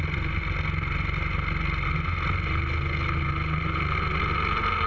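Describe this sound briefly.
Two-seater go-kart's engine running close up as the kart drives around the track, its pitch rising and falling with speed.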